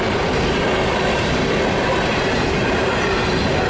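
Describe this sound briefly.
Empty steel coal hopper cars rolling past close by: the steady rumble of wheels on rail.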